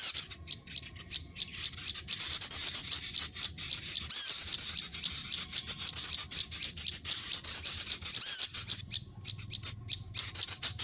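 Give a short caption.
A dense, harsh chatter of small songbirds' scolding calls mixed with rapid high chirps.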